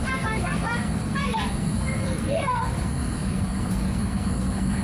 台東森林公園, Taitung City - Children
In the park, Children's play area
Zoom H2n MS+ XY